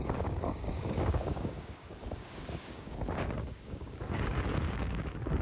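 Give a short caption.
Strong wind buffeting the microphone, over choppy lake water with waves breaking and splashing against a rock shoreline. The hiss of the water swells and falls in surges.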